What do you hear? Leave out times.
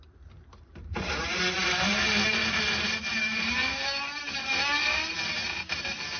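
Power drill cutting into metal in three long runs, its motor pitch wavering as it loads and recovers.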